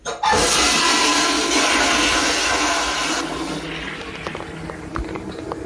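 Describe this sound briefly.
Hotel toilet flushing with great force. A click comes first.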